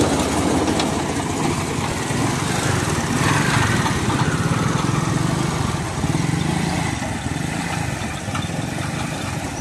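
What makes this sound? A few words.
engine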